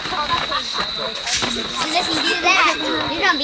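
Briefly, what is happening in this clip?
Overlapping voices of children and adults talking and calling out at a youth baseball game.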